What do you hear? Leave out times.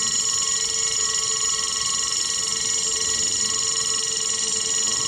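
Level-crossing warning bell ringing loudly and continuously as the crossing activates for an approaching train.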